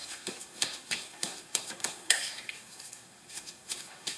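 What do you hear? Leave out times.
Metal fork stirring and mashing a fresh cheese filling in a ceramic bowl, clicking and scraping against the bowl over and over, with a few louder knocks.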